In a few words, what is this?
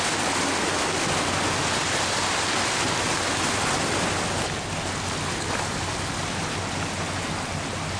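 wind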